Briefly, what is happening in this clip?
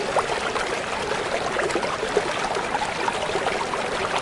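Shallow river running fast over flat rock shelves and small rapids: a steady, even rush of flowing water.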